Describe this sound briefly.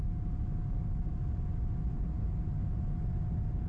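Boeing 777-300ER's GE90-115B turbofans at takeoff power, heard inside the cabin as the jet accelerates down the runway and lifts off: a loud, steady low rumble with a constant engine whine above it.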